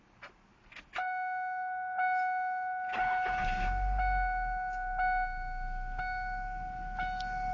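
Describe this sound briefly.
1999 Ford Ranger's 2.5-litre four-cylinder engine started from the cab.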